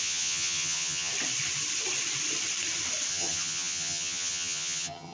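Banana stem and potato strips sizzling in hot oil in a frying pan: a steady hiss that cuts off suddenly about five seconds in.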